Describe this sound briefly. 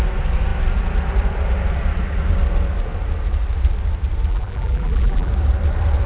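Jet engines of an Airbus A320-232, IAE V2500 turbofans, at climb power as the airliner climbs away after takeoff: a steady low rumble.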